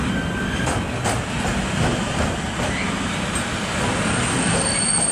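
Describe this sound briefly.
Long intermodal freight train carrying semi-trailers rolling past: a steady rumble and clatter of wheels on the rails.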